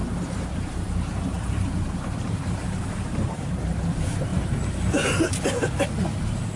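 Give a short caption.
Motorboat engine running steadily under way, with wind on the microphone.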